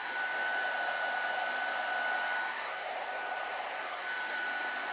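Heat gun blowing steadily, a faint airy hiss with a thin steady whine, as it reheats the area between the outlets of a heat-shrink molded transition part so the part shrinks fully to shape.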